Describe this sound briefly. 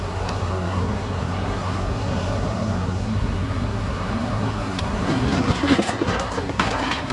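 A vehicle engine idling steadily.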